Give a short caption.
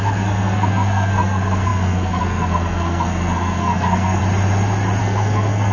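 Crawler bulldozer's diesel engine running steadily as it pushes earth, its pitch dipping briefly a few times as the load changes.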